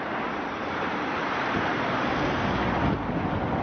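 Steady rushing noise of road traffic passing along a street, swelling slightly about a second in.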